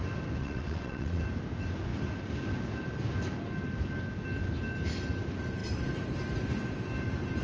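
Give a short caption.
Double-stack intermodal container cars rolling past on the rail.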